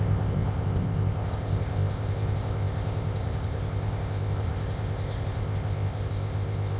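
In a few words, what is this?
truck engine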